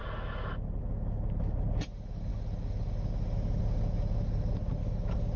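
Semi-truck diesel engine idling steadily inside the cab. About one and a half seconds in there is a sharp click, followed by a steady hiss.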